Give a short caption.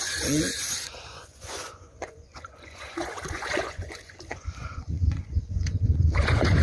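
A hooked carp thrashing and splashing at the water's surface as it is drawn into a landing net.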